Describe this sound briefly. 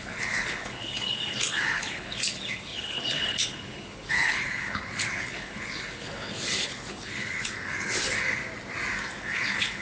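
Close-up eating sounds: wet chewing and lip smacks with sharp little clicks as rice and curry are eaten by hand. Crows caw repeatedly in the background, in runs of several calls.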